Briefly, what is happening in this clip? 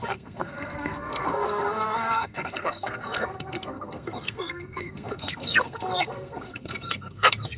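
A flock of Kadaknath chickens clucking and calling continuously.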